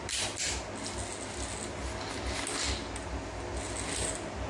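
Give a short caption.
Ryobi AD60 conventional sea-fishing reel being worked by hand: scattered light mechanical clicks and taps from its crank and levers.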